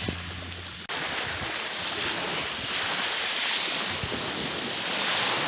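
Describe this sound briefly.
Wind buffeting the microphone in gusty low rumbles.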